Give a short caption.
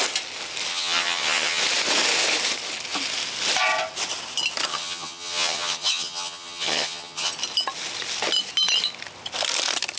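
Plastic trash bag rustling as junk is stuffed into it.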